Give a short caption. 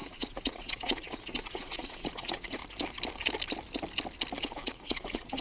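Goat kids sucking milk from bottle teats: a fast, steady run of faint wet sucking clicks.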